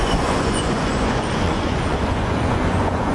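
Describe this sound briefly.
Steady street traffic noise, an even rush of passing cars with no single event standing out.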